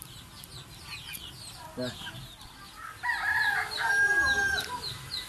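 A rooster crows once, starting a little past two and a half seconds in, a long call of under two seconds and the loudest sound here. Many short, high chirps from small birds go on around it.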